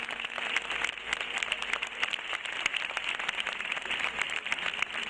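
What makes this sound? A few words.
crowd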